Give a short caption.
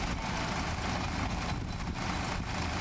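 Diesel engine of a crawler-mounted boring rig running steadily while it drills.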